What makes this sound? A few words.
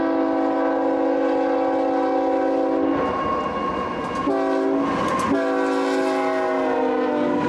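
freight train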